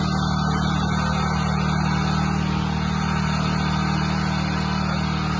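A vehicle engine idling steadily, a low, even hum that does not change.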